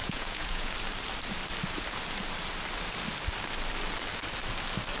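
Rain falling on leaves and foliage: a steady hiss with many small drops ticking at irregular moments.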